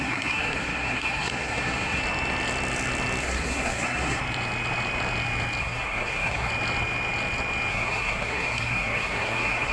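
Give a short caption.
Electric motor and propeller of a Slow Stick model plane, heard from the keychain camera riding on it: a steady high whine over wind rush.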